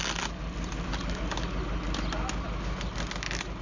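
Bubble wrap around a solar panel rustling and crackling as it is handled and pulled open, with a brief louder crinkle just after the start.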